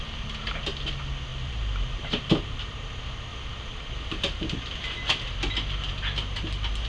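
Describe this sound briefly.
Small dogs playing on a wooden deck, their claws clicking on the boards.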